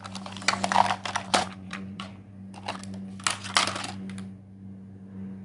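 Hard plastic toy cars and building blocks clattering and knocking together as they are moved by hand, in two spells of rattling clicks, the second about three seconds in, over a steady low hum.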